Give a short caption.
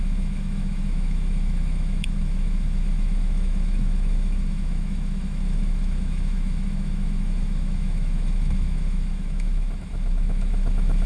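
A boat's motor runs with a steady low hum while the boat trolls slowly with rods set out.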